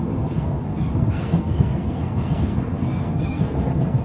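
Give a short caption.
Siemens C651 metro train heard from inside the car as it accelerates away.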